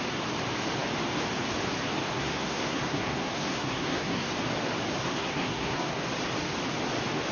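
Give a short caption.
Steady rushing of flowing water from a mountain stream.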